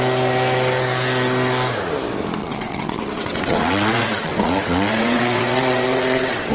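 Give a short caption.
Handheld gas leaf blower engine running at steady high throttle.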